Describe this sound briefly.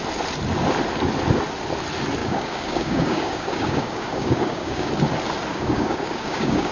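Minute Man Geyser erupting: a steady rush of water and steam jetting from its sinter cone, with the splashing of falling water running through it.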